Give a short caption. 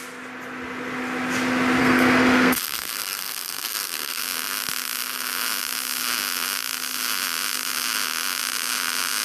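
Gas-shielded MIG welder arc in short-circuit transfer, a steady crackling sizzle, with the wire speed set to match the voltage.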